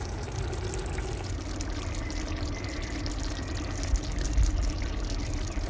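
Chicken karahi simmering in a clay pot over a charcoal grill, a steady liquid bubbling hiss over a low rumble, with a couple of soft knocks a little past halfway.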